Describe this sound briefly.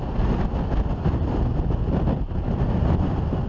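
Storm-force wind buffeting the microphone, a loud, steady low rumble that flutters with the gusts, over heavy Atlantic storm surf breaking on the rocks below.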